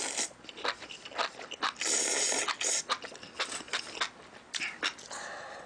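Close-miked slurping of noodles from a hot pot, two long slurps, the first at the start and the second about one and a half seconds in, followed by wet chewing with many short smacking clicks.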